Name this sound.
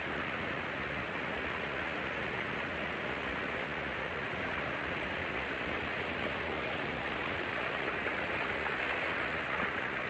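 river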